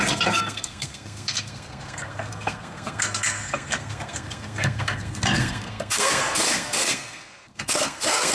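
Metal clinks and clicks as a brake caliper bracket and its bolts are handled and fitted, then loud rustling and scraping near the end as a work glove brushes close to the microphone.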